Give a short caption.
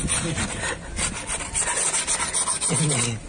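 Repeated rubbing and scraping strokes against the slats of a wooden picket fence, a quick run of short scratchy strokes.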